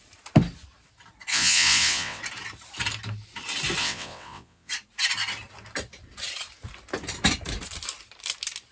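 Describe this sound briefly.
Irregular knocks, thumps and rustling as boxes and stored supplies are moved and rummaged through.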